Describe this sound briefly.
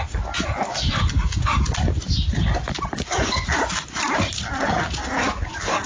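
American Bully puppies yipping and whining in short, irregular cries as they play, with small clicks and scuffles among them.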